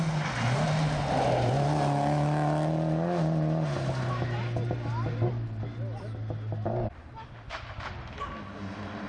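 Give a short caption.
Rally cars driven hard past one after another, among them a Subaru Impreza WRX STi and a Mitsubishi Lancer Evolution: turbocharged four-cylinder engines revving up and down through gear changes on the stage.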